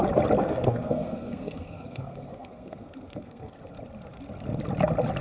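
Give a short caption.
Scuba diver breathing through a regulator underwater.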